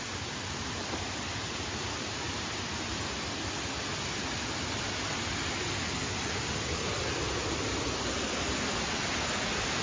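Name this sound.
stream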